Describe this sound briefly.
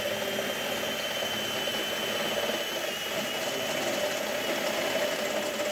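Cordless drill with a step bit opening up pilot holes in a sheet-metal cab mount panel, running steadily with a high motor whine.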